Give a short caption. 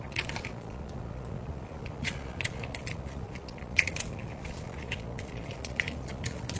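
Irregular small clicks, snaps and rattles of a wiring harness and its mounting bracket being handled and pushed about by gloved hands, over a low steady hum.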